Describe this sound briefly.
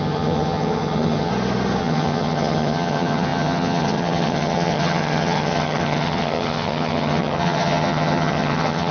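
Diesel engine of a Kenworth cabover truck running at low revs as the heavy-haulage rig reverses slowly past, with a low, steady engine note. The engine pitch steps a little a couple of times.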